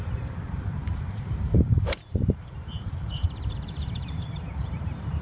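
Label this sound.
golf club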